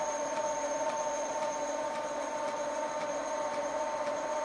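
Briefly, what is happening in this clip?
1957 CVA toolroom lathe running under its 4 HP three-phase motor, fed by a Huanyang VFD. The whine falls slowly in pitch as the drive frequency is stepped down.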